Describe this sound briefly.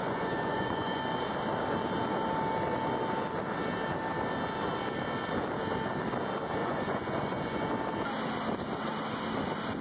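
Steady running of flightline ground equipment engines, such as the munitions loader.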